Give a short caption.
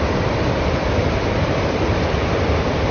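Whitewater rapids on the Deschutes River rushing steadily, an unbroken wash of water noise.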